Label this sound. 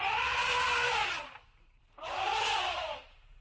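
elephant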